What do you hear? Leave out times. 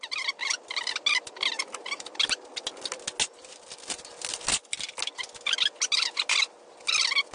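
Metal hand tools clicking, clinking and knocking against a manual transmission case as its bolts are worked loose, over a faint steady hum.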